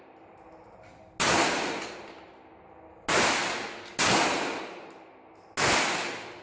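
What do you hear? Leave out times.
Handgun shots fired one at a time at uneven intervals, about twenty in all, some in quick pairs, each with a long echo of an enclosed shooting range.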